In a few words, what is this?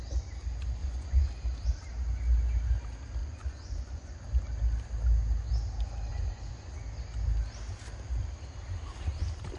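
insects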